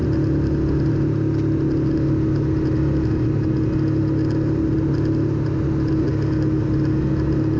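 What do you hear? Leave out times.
Off-road vehicle's engine running under way on a gravel trail, with steady tyre and wind noise.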